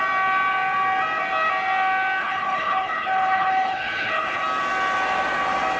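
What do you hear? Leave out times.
Italian fire service two-tone siren on an Iveco Daily 4x4 van, alternating steadily between two pitches and loud throughout.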